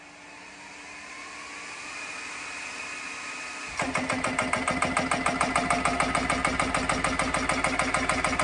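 Small high-pressure air compressor filling a PCP air rifle through its fill probe. It starts with a rising whine for about four seconds, then the pump cuts in with a rapid, even pulsing over a steady hum.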